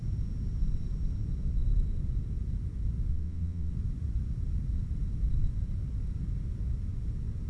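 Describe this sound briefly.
Steady low rumble of a Falcon 9 rocket's first stage, its nine Merlin 1C engines firing during ascent.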